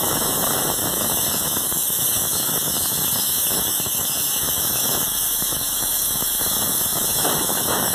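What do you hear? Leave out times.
Plasma torch of an ESAB Crossbow HD CNC cutting table cutting steel plate: a loud, steady hiss.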